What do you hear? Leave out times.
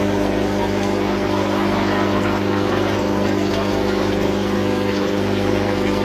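Aquarium pump running: a steady hum with the sound of moving water over it.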